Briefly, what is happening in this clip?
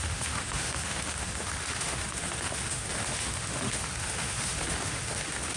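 Rain falling on clear plastic umbrellas: a steady hiss dense with small, quick taps of drops.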